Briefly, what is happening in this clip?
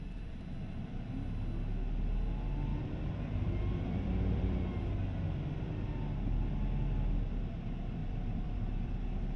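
Isuzu 2DG-LV290N3 (Erga) city bus heard on board.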